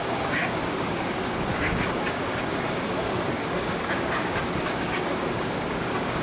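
Female mallard hen quacking in short, irregular calls, the loudest at the very start and around one and a half seconds in: a mother duck calling to her ducklings.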